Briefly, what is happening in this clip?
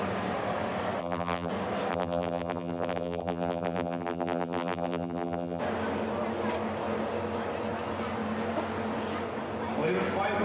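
Several slingshot race car engines running hard as the small cars lap a dirt oval. Their pitches rise and fall as they accelerate and pass.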